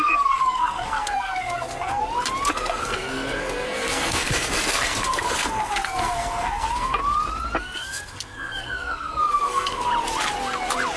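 Police car siren heard from inside the patrol car's cabin, going from a fast yelp to a slow wail about half a second in, rising and falling about every four to five seconds. A louder rush of noise comes in around the middle.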